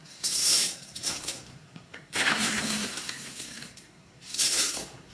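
Brittle dried green and yellow beans rustling and clattering as they are scooped up by hand and dropped, three handfuls in turn.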